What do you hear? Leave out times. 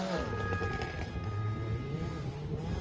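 A rally car's engine at high revs, pitch rising and dropping with gear changes.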